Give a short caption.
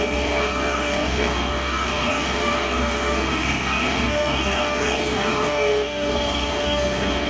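The diesel engine of a 2006 John Deere 320 skid steer loader runs steadily under load while pushing snow, heard from inside the cab as a constant drone with whining tones.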